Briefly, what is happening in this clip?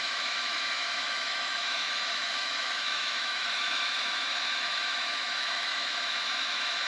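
Cordless heat gun running steadily, its fan blowing with a whine, shrinking adhesive-lined heat shrink over soldered wire joints.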